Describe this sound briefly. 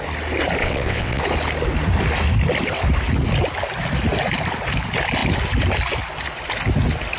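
Wind buffeting the microphone over shallow water lapping and trickling at the shoreline.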